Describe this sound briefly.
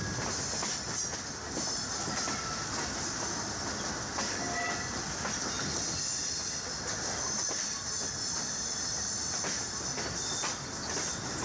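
Passenger train coach running on the rails, heard from its open window.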